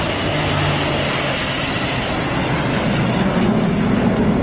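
Jet noise from the Red Arrows' formation of BAE Hawk jets flying past, a steady roar that grows louder about three and a half seconds in.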